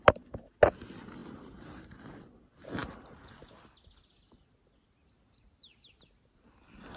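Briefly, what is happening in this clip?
Footsteps scuffing over rock and gravel, with a few sharp knocks of boots or stones.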